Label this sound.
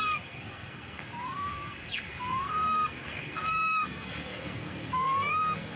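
monkey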